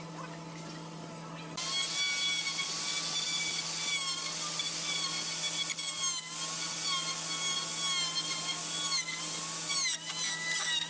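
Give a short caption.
Handheld electric plunge router cutting into a thick hardwood board.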